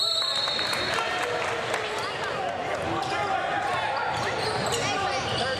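Basketball bouncing on a gym floor during a game, a run of short thuds in a large echoing hall, with voices in the background.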